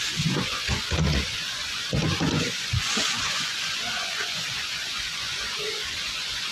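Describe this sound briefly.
A steady hiss runs throughout.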